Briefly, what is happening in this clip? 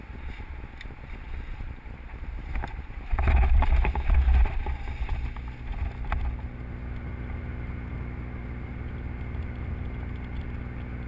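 Mountain bike ridden over a rough trail covered in dry leaves and rocks, heard from a bike- or helmet-mounted camera: the bike and camera mount rattle and knock over bumps.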